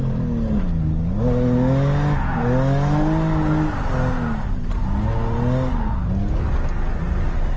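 BMW E30's engine revving up and falling back several times under hard driving while drifting, with tires squealing and skidding in stretches, heard from inside the cabin. The squeal is a tire being worn through.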